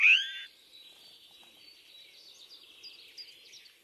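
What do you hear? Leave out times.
Common blackbird singing.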